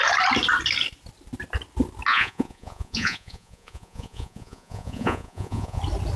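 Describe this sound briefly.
A hand swishing through bathwater in a few faint splashing bursts.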